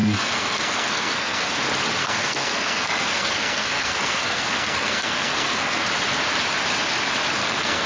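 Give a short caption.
Heavy rain falling steadily: a dense, even hiss of rain on surfaces.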